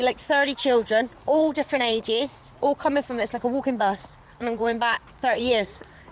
Efford Walk One: About the walking bus on Military Road - About the walking bus on Military Road
Plymouth, UK, 14 September 2010